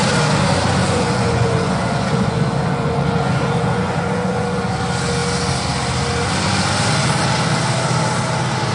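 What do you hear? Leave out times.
John Deere 8R370 tractor's diesel engine running steadily as it pulls a field cultivator.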